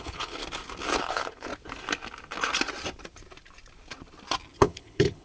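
Clear plastic blister pack being peeled and torn away from its cardboard card, crinkling and crackling, followed by two sharp clicks near the end.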